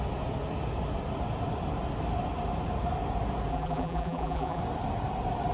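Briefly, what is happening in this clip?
Interior running noise of a Washington Metro 6000-series railcar under way: a steady rumble with hiss.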